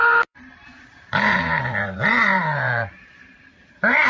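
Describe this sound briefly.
A dog vocalising in four drawn-out, wavering grumbling howls, each falling in pitch.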